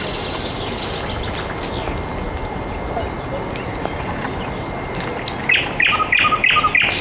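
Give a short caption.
Nightingale singing.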